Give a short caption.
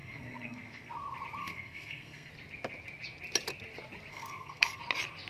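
Kitchen knife knocking on a wooden chopping board while slicing chillies: scattered sharp knocks.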